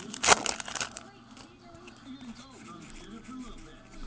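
Foil wrapper of a trading card pack crinkling and tearing as it is opened, with sharp crackles through the first second, the loudest about half a second in, then only soft handling.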